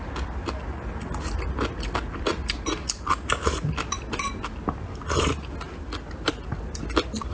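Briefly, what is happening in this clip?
Close-up crunchy chewing of Sichuan spicy dried radish: a steady run of sharp, crisp crunches.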